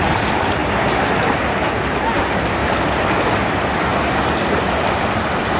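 Small waves of a calm sea washing at the shore, a steady, even hiss of water.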